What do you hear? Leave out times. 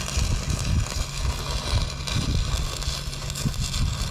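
Stick welder's arc crackling and sizzling steadily as a bead is run on the handle joint of a cast iron skillet, at about 80 to 85 amps.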